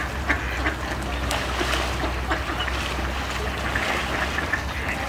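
A flock of mallard ducks quacking on a pond, with many short quacks scattered throughout and one sharper, louder quack near the end, over a low steady rumble.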